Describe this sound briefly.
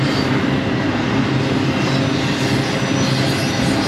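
Double-stack container well cars rolling past on the track: a steady, loud rumble and rattle of wheels on rail, with brief high wheel squeals now and then.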